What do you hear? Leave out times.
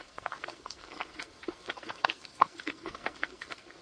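Mouth sounds of eating a soft tomato-and-egg dish: wet chewing and lip smacks, a steady run of short clicks.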